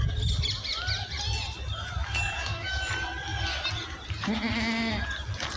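A goat bleats once, a short wavering call lasting under a second about two-thirds of the way through, over faint high chirping.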